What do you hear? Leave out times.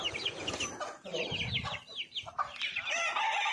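Desi country chickens calling: many short, high, falling chick peeps.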